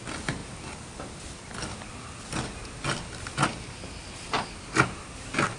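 Knife blade cutting along an alligator gar's hard scaly skin, making faint, irregular clicks, one or two a second.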